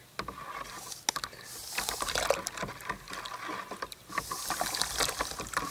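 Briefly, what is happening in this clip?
Hot water in a plastic bucket being stirred with a plastic spoon while oxalic acid crystals are poured in: swishing and sloshing.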